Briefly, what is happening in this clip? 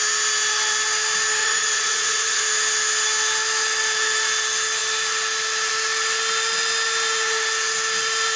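Dremel rotary tool with a tiny bit running at a steady high speed, an even whine that holds its pitch, while drilling lacing holes through a cemented leather sandal strap and thong.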